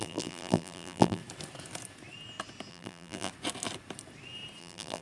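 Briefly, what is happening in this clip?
Cardboard box with clear packing tape being handled and picked open by hand: scattered sharp taps and clicks of fingers and nails on the cardboard.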